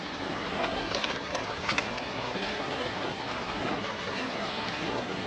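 Steady rush of wind and water around a sailboat at anchor, with a few faint scattered ticks.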